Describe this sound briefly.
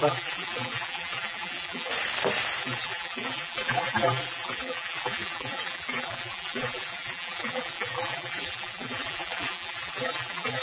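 Dried fish sizzling steadily in hot oil in a steel kadhai, with a metal spatula scraping and clicking against the pan as it is stirred.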